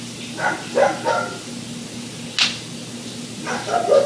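A dog barking in short runs: about three barks a second in and two more near the end. A single sharp click midway is the loudest sound.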